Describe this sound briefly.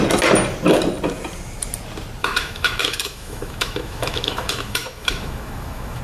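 Metal tools and parts knocking and clinking by hand.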